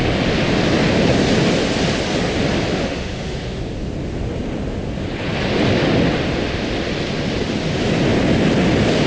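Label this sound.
ocean waves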